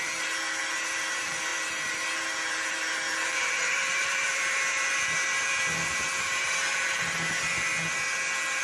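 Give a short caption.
Electric angle grinder running steadily, its thin cutting disc cutting into a flat metal plate.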